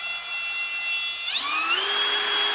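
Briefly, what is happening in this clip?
Milwaukee M18 FUEL cordless trim router running free with no load.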